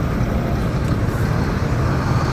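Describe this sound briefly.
Engine and road noise of a moving vehicle heard from inside it, a steady low drone.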